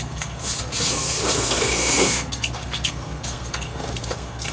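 A person slurping spaghetti noodles in one long, noisy slurp from about one to two and a half seconds in. Short clicks of utensils on plastic food trays run before and after it, over a steady low hum.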